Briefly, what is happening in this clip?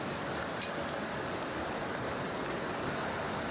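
Steady rushing noise of downtown street traffic, with no single sound standing out.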